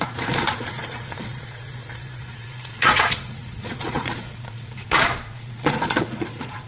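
Metal tongs clacking against an air fryer basket as chicken feet are lifted out and set down on a metal sheet pan: a handful of sharp clacks, the loudest about two and a half and five seconds in, over a faint low hum.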